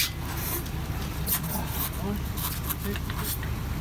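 A steady low rumble with scattered short knocks and scrapes as a fibreglass boat is pushed and rocked on its trailer.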